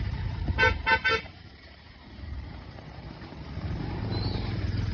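A vehicle horn beeps three times in quick succession about a second in, over the low running of a motorcycle engine that drops away briefly and then builds again toward the end.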